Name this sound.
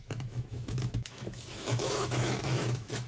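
tape cutting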